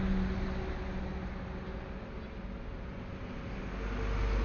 瑞芳區海濱里, New Taipei City - Traffic Sound
Standing on the roadside, Traffic Sound, Very hot weather
Sony PCM D50+ Soundman OKM II